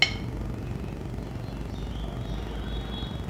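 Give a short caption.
Scattered clinks and knocks of steel kitchen utensils and dishes being handled.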